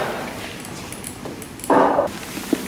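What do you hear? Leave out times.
Brompton folding bike being folded: metal clicks, clinks and rattles from its frame, hinges and chain come in about five separate bursts.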